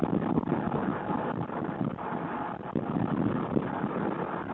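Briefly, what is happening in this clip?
Engine and road noise of a military convoy vehicle on the move, heard from on board, with a steady whine over it in two stretches.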